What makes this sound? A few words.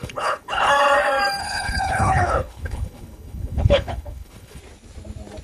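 rooster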